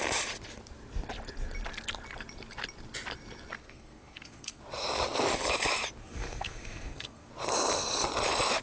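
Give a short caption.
Close-miked eating.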